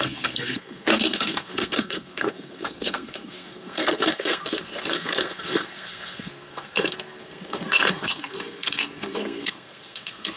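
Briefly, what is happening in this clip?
Steel engine parts clinking and clicking against each other and the aluminium crankcase as the camshaft and gears are fitted by hand, in irregular clusters of sharp metallic taps.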